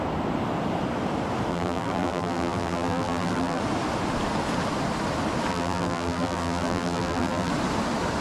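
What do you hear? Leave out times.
Fast mountain river rushing over a rocky whitewater riffle, running a little high: a steady, even rush of water.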